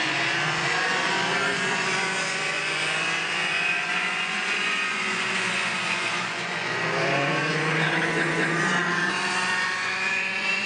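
Racing go-kart engine running at high revs, its pitch rising and falling repeatedly as the kart accelerates and slows through the corners.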